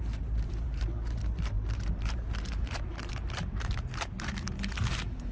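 Wind rumbling on the microphone, with a quick irregular run of clicks and light rattles from about a second in until near the end.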